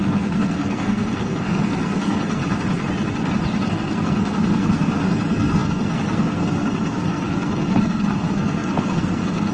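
Engine of a miniature railway shunter (Eccleshall No.3) running steadily at a low, even pitch.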